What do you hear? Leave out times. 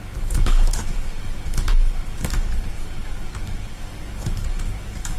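Computer keyboard keys and mouse buttons clicking, a handful of separate clicks at irregular intervals, as faces are selected and the view is toggled in 3D software.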